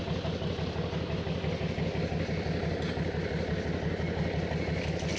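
Large truck engine idling close by: a steady, even low throb.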